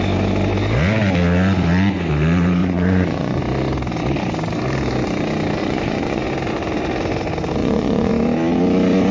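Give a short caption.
2003 Yamaha YZ125's single-cylinder two-stroke engine being ridden, its pitch rising and falling with the throttle.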